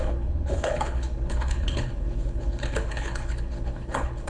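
Plastic packaging being handled: scattered crinkles and light clicks, with a sharper click about a second in and another near the end, over a low steady hum.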